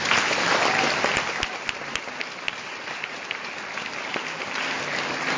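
Audience applauding, a dense patter of many hands clapping that breaks off suddenly near the end.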